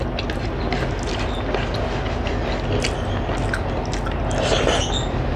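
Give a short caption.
Fingers mixing boiled rice with sukto on a plate, making soft wet squishes and small clicks.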